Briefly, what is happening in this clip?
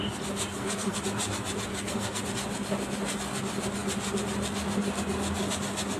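Flat bristle brush rubbing back and forth over silver leaf on canvas, a steady dry scratchy brushing that works the loose excess leaf away from the glued lettering.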